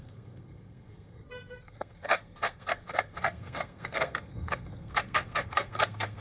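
Serrated knife dicing unripe green avocado on a plastic cutting board: quick, regular knocks, several a second, starting about one and a half seconds in. A short beep sounds just before the chopping begins.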